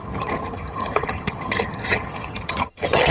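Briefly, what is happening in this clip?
People eating: scattered small clicks, clinks and scrapes of handling food and dishes, with biting and chewing.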